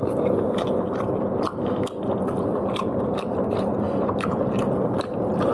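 A person chewing and biting food close to the microphone, with many quick, irregular wet clicks and crunches. Underneath runs a steady low hum.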